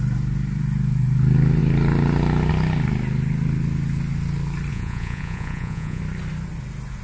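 A motor vehicle driving past. Its engine is loudest about one and a half to two and a half seconds in, its pitch drops as it goes by, and then it fades away.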